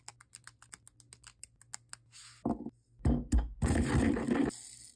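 Fresh mint leaves snapped off their stems, a quick run of small snaps about eight a second. About three seconds in, a wooden pestle grinding garlic in a ridged mortar, a dense gritty rasp with low thuds.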